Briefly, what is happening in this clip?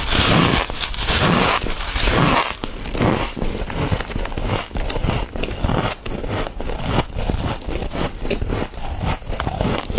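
A person biting and chewing a chunk of freezer frost.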